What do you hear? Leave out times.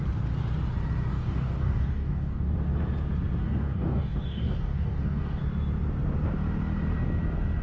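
Road traffic with a scooter engine running under it as it pulls away and gathers speed.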